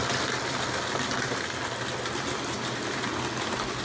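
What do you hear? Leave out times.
Electric model trains running on their track layout: motors whirring and wheels clicking and rattling over the rails, over a steady low hum.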